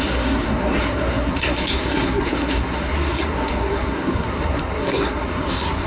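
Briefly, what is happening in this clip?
Steady low wind rumble on the microphone.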